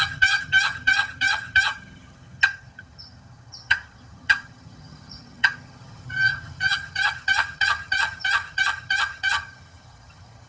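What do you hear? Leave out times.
Wooden box turkey call of California pepperwood with a walnut lid and bottom.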